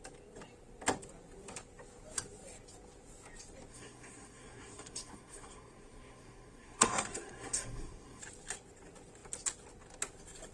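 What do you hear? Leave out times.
Irregular small clicks and taps of a DDR2 memory stick and the plastic slot clips being handled while it is fitted into a Dell OptiPlex 760's motherboard.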